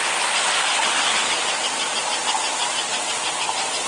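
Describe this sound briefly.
1958 American Flyer 21129 toy steam locomotive's electric whistle sounding in a string of short and long blasts, a two-note tone.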